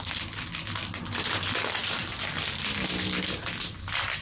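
Clear plastic packaging sleeve crinkling and crackling as it is pulled open and off a makeup foundation brush. A brief low hum-like tone sounds about three seconds in.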